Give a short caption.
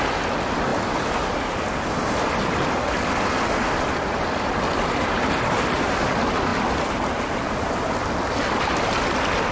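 Ocean surf.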